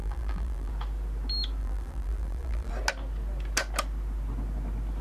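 ANRI-01-02 Sosna Geiger-counter dosimeter clicking at an irregular rate, each click a detected particle, with one short high beep about a second in. A few sharp knocks a little past the middle come from the lens being handled on the table.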